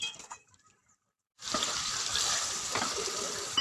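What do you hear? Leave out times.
Mutton curry sizzling in a metal kadai while a wooden spatula stirs it, with quick scraping clicks against the pan. The sound comes in several short stretches that cut off suddenly.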